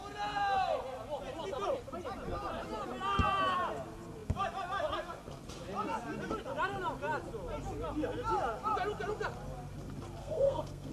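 Several voices calling and talking over one another around a football pitch during play. A couple of sharp knocks come about three and four seconds in.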